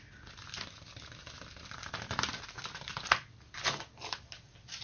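Clear plastic sheet protector crinkling faintly as it is folded and tilted to pour leftover embossing powder back into its pot, with scattered small crackles and ticks, a few of them sharper in the second half.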